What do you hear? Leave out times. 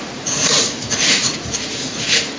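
A plastic spatula creams butter and sugar in a plastic mixing bowl, with repeated scraping and squishing strokes.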